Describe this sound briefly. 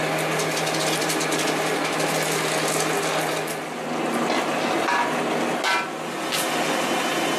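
Two-roll rubber mill running with a steady hum and hiss as rubber compound for tennis ball cores is worked between its rollers.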